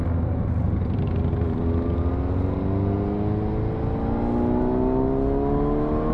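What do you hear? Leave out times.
Motorcycle engine accelerating through the gears.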